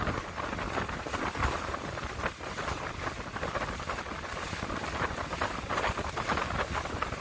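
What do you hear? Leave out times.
Wind gusting across the phone's microphone aboard a moving boat, over the rush of the water.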